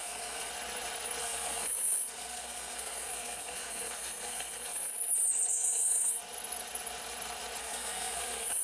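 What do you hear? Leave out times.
Taig lathe running with a drill bit in the tailstock chuck cutting into a spinning cast iron workpiece.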